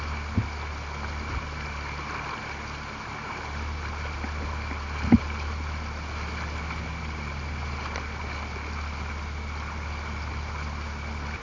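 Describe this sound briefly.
Jet ski (personal watercraft) engine running steadily at speed, a low drone heard muffled, with water spray hissing and a few sharp knocks.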